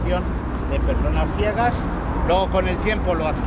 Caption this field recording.
Pacífico Puente Abierto - Transecto - Fundación Catalina Suárez